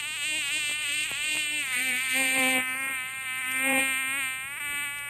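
Insect wings buzzing in flight: one continuous, steady buzz whose pitch wavers slightly up and down.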